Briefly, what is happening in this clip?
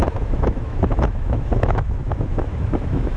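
Loud, steady wind rumble on the microphone of a moving Kymco Xciting 250 maxi-scooter, with the scooter's running noise mostly buried beneath it.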